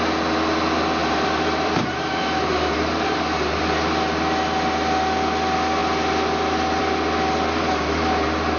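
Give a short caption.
Bobcat S150 skid-steer loader's diesel engine running steadily.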